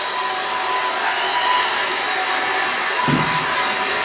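A convention crowd applauding and cheering, a steady wash of noise heard through the room's speakers from the played news clip, with a brief low thump near the end.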